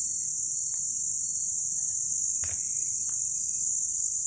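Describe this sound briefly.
Crickets chirring in a steady, high-pitched continuous chorus, over a low rumble and a few faint clicks.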